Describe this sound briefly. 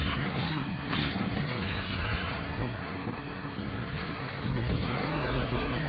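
Wartime battle sounds on an old, dull-sounding soundtrack: a continuous heavy rumble of explosions, with sharp reports of gunfire now and then.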